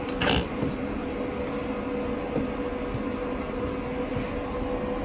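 Steady background hum with a faint steady tone. A single sharp click comes about half a second in, with a few lighter ticks just before it.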